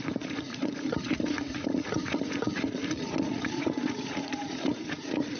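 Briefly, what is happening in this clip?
Wooden stick stirring rice flour into thick jaggery syrup in a metal pot, knocking irregularly against the pot's sides and bottom, over a steady low hum.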